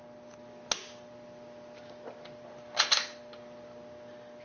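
Dry-fire of a Smith & Wesson M&P pistol fitted with an Apex aluminum AEK trigger: one sharp click about a second in as the trigger is pulled and the striker releases, then a quick double click about two seconds later.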